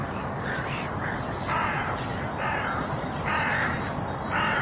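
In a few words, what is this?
crow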